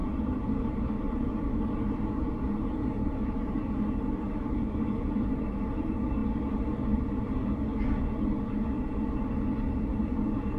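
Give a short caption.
Scheppach DP18 Vario drill press running steadily while it bores into a plywood block.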